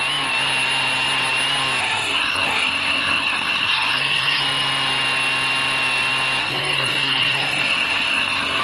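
Quadcopter's electric motors and propellers running steadily with a loud whining hum. Near the end the pitch dips briefly, then rises again.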